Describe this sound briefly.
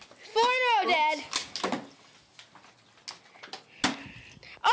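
High-pitched excited cries of "oh" from a young player.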